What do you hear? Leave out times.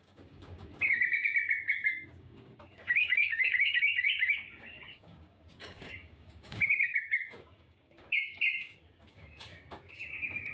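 Yellow-vented bulbul (trucukan) calling over and over.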